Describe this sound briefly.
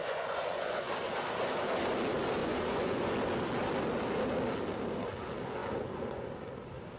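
Jet aircraft flying overhead.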